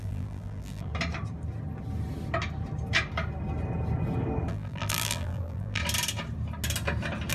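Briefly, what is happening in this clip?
Breaker bar and 19 mm socket clinking and clicking on the catalytic converter's exhaust flange nuts as they are loosened.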